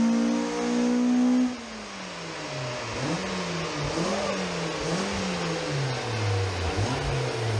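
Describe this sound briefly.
Ford Focus ST170's 2.0-litre four-cylinder, breathing through individual throttle bodies, on a rolling-road dyno. It revs up and down a few times.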